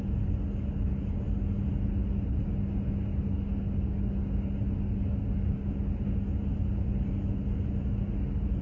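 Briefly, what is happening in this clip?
Container ship under way: a steady low rumble from its engine and hull, with a constant droning hum.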